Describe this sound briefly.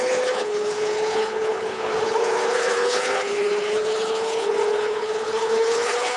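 Several historic Formula One cars with Cosworth DFV V8 engines, passing one after another. Their engines rev up through the gears with overlapping, repeatedly rising notes as they accelerate out of the corner.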